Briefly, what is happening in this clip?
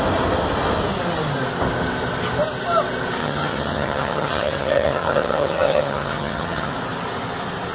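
Faun Rotopress garbage truck running at the curb, its drum turning continuously, while the hydraulic lifter tips a wheelie bin into the back and lowers again. People talk over the machine noise.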